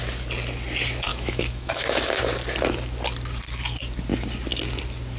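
Popcorn being chewed close to the microphone: irregular crisp crunches, with a denser run of crunching about two seconds in.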